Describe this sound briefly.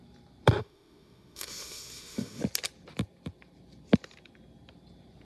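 Handling noise from a hard plastic toy vehicle: scattered knocks and clicks.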